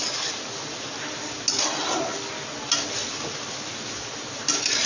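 Metal spatula stirring chickpeas in thick masala in a kadhai, with a few sharp scrapes and clinks against the pan over a steady frying sizzle.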